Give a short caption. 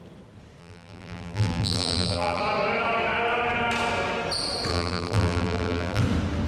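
Basketball bouncing on a hardwood gym floor, echoing in a large hall.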